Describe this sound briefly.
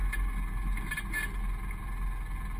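Polaris RZR side-by-side's engine running steadily as it drives slowly up a rocky gravel wash.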